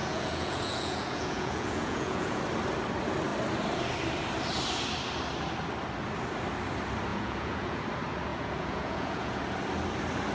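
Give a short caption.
Go-karts running laps on an indoor track, their motors rising and falling in pitch as they pass, over a steady din that fills the hall.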